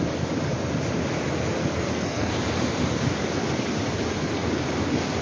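Muddy floodwater rushing loud and steady through a swollen stream, with a deep rumble from stones rolled along the bed by the current.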